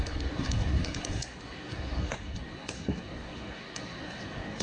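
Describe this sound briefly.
Small axe chopping and splitting firewood on a chopping block.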